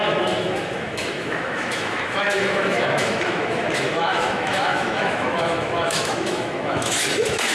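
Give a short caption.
Steel longswords clashing during a fencing exchange.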